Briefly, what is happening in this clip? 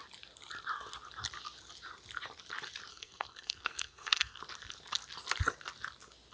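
Miniature schnauzers and West Highland white terriers biting and crunching small hard treats taken from a hand. The sound is faint, close-miked, irregular crisp crunching.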